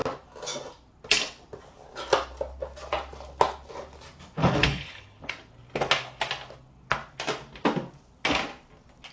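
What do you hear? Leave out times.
A metal Upper Deck The Cup hockey card tin and the cardboard card box inside it being opened and handled on a glass counter. Irregular clicks, knocks and short scrapes.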